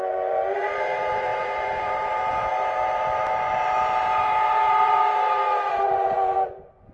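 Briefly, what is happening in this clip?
Steam locomotive whistle sounding a chord of several notes.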